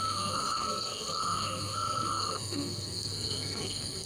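Insects chirping steadily in a high, pulsing trill, with a lower steady tone that stops about two and a half seconds in, and a few faint clicks.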